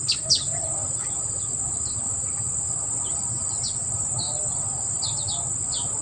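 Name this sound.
birds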